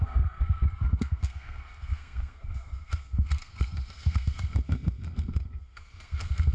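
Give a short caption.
Footsteps and gear knocking against a body-worn action camera as an airsoft player moves through an indoor arena.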